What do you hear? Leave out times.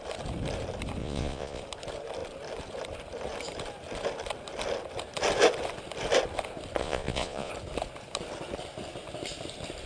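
Running footsteps on a woodland dirt path, an uneven patter of footfalls with the rustle and rattle of the runner's gear.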